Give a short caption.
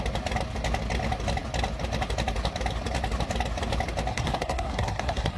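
Fox-body Ford Mustang drag car's engine idling steadily.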